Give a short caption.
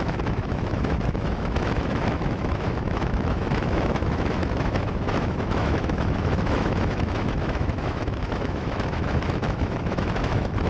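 Wind rushing over the microphone on top of the steady drone of a Harley-Davidson touring motorcycle's V-twin engine cruising at highway speed, with no change in throttle.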